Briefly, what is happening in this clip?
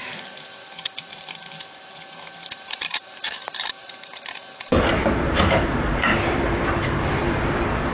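Bench chisel chopping and paring out a dovetail socket in wood by hand: many short, crisp cuts and clicks as the blade severs and levers out the fibres, with brief pauses between.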